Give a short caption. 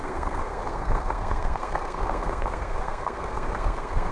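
Lectric e-bike riding along: a steady rush of tyre noise with fine crackle from the road surface, over a low wind rumble on the microphone.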